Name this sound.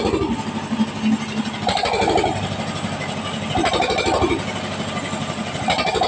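sawmill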